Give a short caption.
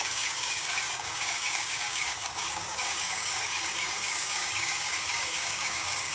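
Electric block-ice shaver running, its spinning blade plate shaving a pressed block of ice into flakes.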